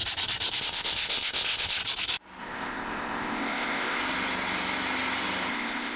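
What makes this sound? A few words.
filing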